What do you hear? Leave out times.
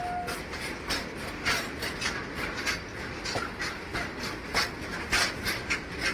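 Long freight train of tank wagons passing close at speed: a steady rumble with rapid, irregular clickety-clack of wheels over the rail joints.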